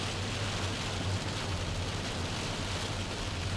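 Rain hitting the windscreen and roof of a moving car, over a steady low drone of engine and tyres on a wet road, heard from inside the car.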